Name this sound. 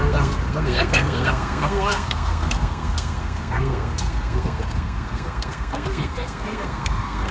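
car engine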